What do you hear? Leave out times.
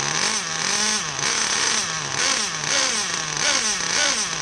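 Nitro RC car engine, a HYPER .28 with a three-needle carburettor, running while its carburettor is being tuned. It revs up and down repeatedly.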